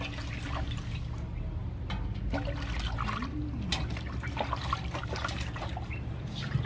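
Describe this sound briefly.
Water sloshing and splashing in a metal basin as a whole plucked chicken is scrubbed by hand, in irregular splashes.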